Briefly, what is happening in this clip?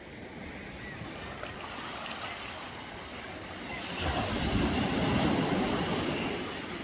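Sea surf washing up a beach.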